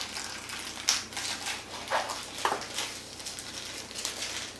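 White packing wrap crinkling and rustling in the hands as spare drone propellers are unwrapped, with a few sharper crackles.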